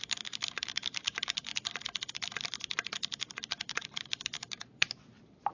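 Fast typing on a custom mechanical keyboard with Cherry MX White switches and a stainless-steel bottom case: a dense stream of clacky keystrokes that stops about four and a half seconds in with one louder clack. This is the typing test before the rebuild, and the owner finds the keyboard in poor shape. A short rising swoosh and a brief tone follow near the end.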